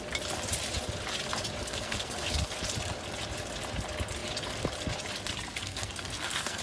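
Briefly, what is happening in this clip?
Batter frying in hot oil in a wok over a gas burner, sizzling steadily, with the metal spatula scraping and clicking against the wok.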